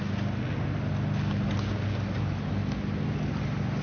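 A steady low hum from a running motor or machine, with a few faint clicks.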